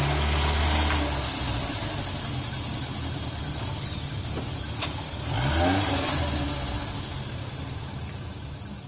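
Engine of a vintage van running as it drives along, with a few sharp clicks. It revs up again about five and a half seconds in, then slowly fades.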